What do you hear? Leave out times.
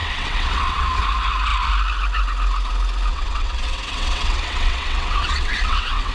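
Racing kart's engine running hard as the kart laps, heard onboard under a heavy low rumble of wind on the microphone. The engine's pitch dips and climbs again several times as the kart brakes and accelerates through corners.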